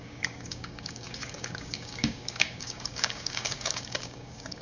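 Hand squishing and kneading sticky slime mixed with shaving cream in a glass bowl: a run of small wet clicks and squelches, with one louder knock about halfway through.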